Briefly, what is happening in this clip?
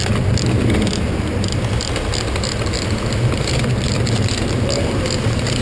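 Footsteps and rustling through dry leaf litter on a forest floor.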